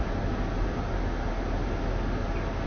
tourists in adjacent room got up early. their bathroom was build into our room, walls made out of plywood. sounds of shower and water flowing in pipes at different pressure. various pounding sounds as they move around their room. the recorder wasn't set to high gain so you can imagine how loud the sound of their shower was. interesting sonic experience in a hotel at five in the morning.